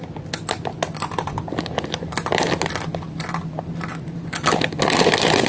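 Chip bag crinkling as it is handled: scattered crackles at first, then dense crinkling in about the last second.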